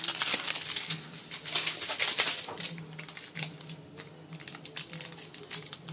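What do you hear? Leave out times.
Plastic seasoning packets crinkling as they are handled, snipped open with kitchen scissors and shaken out, in two spells of dense crackling.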